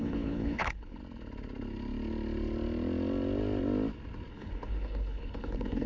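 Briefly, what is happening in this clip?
Dirt bike engine running as it rides a rough forest trail, its note rising and falling with the throttle.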